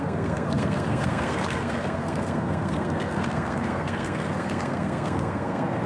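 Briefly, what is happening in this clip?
Wind buffeting the microphone over open water, with water lapping.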